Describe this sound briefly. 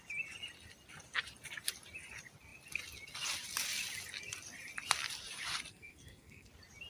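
Birds chirping faintly.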